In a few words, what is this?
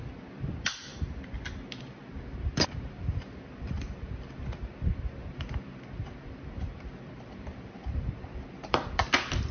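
rivet gun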